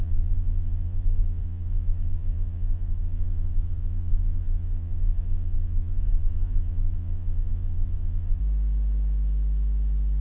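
Loud, unchanging electrical hum: a deep buzz with a few steady higher tones above it, typical of mains hum in a sound system left running with no one at the microphone.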